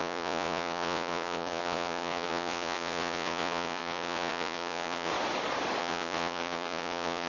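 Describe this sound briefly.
Rushing water.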